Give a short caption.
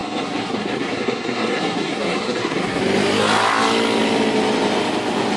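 Street traffic over a steady hum.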